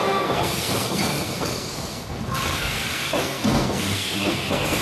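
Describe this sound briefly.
3D EPS foam-panel wire-mesh welding machine running through its cycles: bursts of compressed-air hiss and sharp metallic clacks from the pneumatic cylinders and welding heads, over a steady low hum.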